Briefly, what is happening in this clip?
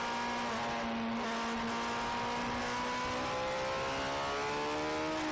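Suzuki GSX-R sportbike's inline-four engine running under way, heard from a camera on the fuel tank, over a steady hiss of wind and road noise. The engine note dips slightly, holds.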